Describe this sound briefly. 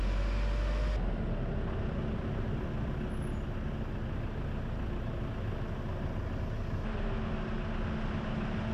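A car's engine and road noise as it drives slowly, the engine note rising and falling with speed and gear changes over a steady rumble.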